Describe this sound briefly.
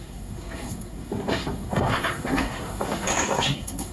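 A few scattered soft knocks and clunks with some handling rustle.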